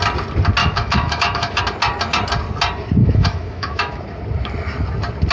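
Carburetor throttle lever and linkage on a Yamaha snowblower engine being worked back and forth by hand, with the engine off, giving a run of irregular light metallic clicks. The throttle valve had been sticking open and holding the engine at high idle; worked loose with lubricant, it now moves much more smoothly.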